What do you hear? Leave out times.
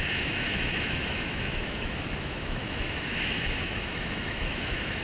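Steady wash of ocean surf breaking on the jetty rocks, with a low wind rumble on the microphone.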